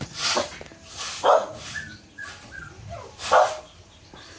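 A dog barking: three short, separate barks about one to two seconds apart, with another starting right at the end.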